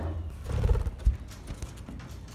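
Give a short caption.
Budgerigars in an aviary giving scattered short, sharp chirps and calls.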